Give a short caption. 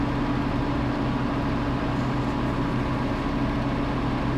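Steady mechanical hum with an even hiss and a few held tones, unchanging, like a fan or appliance running in the room; no separate sounds from the beadwork stand out.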